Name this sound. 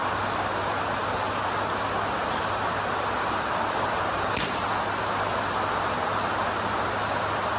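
golf iron strike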